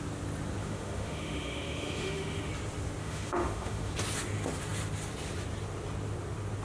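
A metal can of General Finishes Salad Bowl Finish set down on a workbench: one sharp knock about halfway through, followed by a couple of lighter clicks. A steady low hum and faint bird chirps run underneath.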